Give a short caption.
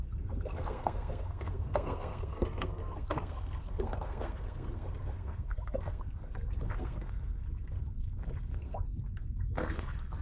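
Water splashing and trickling with irregular small knocks and clatters, over a steady low rumble.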